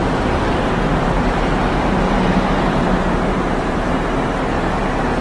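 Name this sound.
room tone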